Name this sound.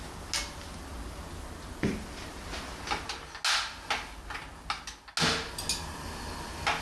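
pouring water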